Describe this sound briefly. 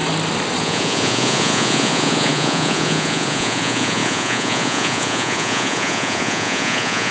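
Steady splashing rush of running water, even throughout.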